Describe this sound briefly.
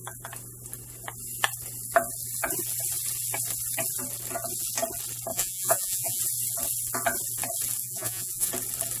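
Chopped red onion and garlic sizzling in oil in a stainless-steel frying pan, stirred with a wooden spatula that scrapes and knocks against the pan.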